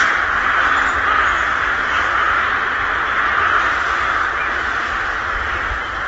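Many crows cawing at once in a treetop nesting colony, their calls blending into one dense, unbroken din that eases slightly toward the end.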